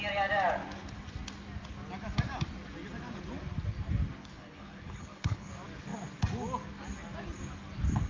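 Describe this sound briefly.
Beach volleyball being struck by players' hands during a rally: a few sharp slaps.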